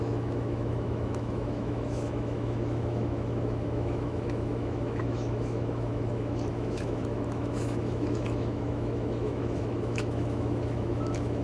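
A person eating spaghetti: wet chewing and sucking in of noodle strands, with scattered small mouth and fork clicks, over a steady low hum.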